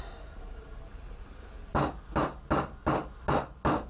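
Seven sharp metal knocks, about three a second, starting about halfway in: the outboard CV joint of a Honda Rincon 680 front axle being driven onto the shaft's splines to lock it past the snap ring.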